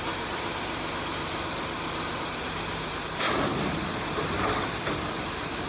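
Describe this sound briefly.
Diesel front-loader garbage truck running while its hydraulic forks hold a dumpster overhead and shake it empty.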